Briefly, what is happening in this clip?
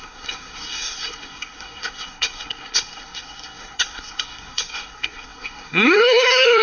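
Close-up chewing of a mouthful of soft steamed bun and stir-fried pepper pork, with many small wet mouth clicks.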